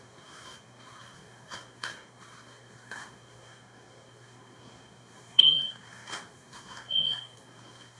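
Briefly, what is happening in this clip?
A comb and fingers working through natural hair: scattered scratchy rustles and small clicks over a steady low hum.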